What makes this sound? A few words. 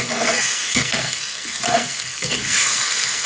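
cooking pan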